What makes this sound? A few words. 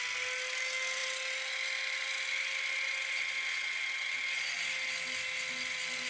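angle grinder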